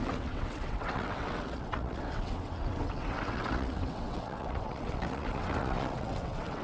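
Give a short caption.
Polygon Siskiu T7 mountain bike ridden fast along a dirt trail: tyres rolling over dirt and leaves, with knocks and rattles over bumps and wind rumbling on the camera's microphone.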